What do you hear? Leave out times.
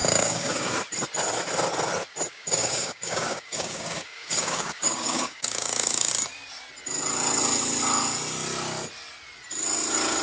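Corded electric demolition hammer with a chisel bit breaking up a concrete slab.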